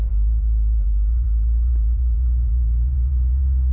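1971 Ford F100's 460 V8 engine running steadily as the truck drives down the road, heard from inside the cab as a loud, deep rumble.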